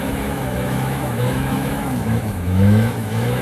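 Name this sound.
car engine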